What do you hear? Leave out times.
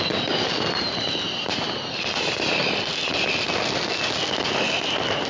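Fireworks going off nonstop.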